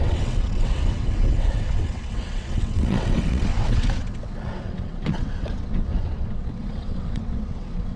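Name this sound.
wind noise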